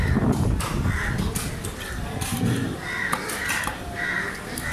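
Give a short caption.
Crows cawing over and over, with a few sharp knocks of a cleaver chopping through fish on a wooden block.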